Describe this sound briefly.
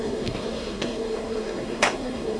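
Steady electrical hum from room equipment.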